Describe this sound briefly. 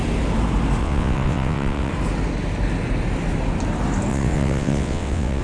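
Steady city street traffic noise, a continuous rumble and hiss of passing road vehicles.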